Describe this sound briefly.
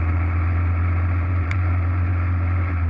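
Racing kart engine running hard under the onboard camera, its note shifting up and down several times as the kart slows for and powers out of corners.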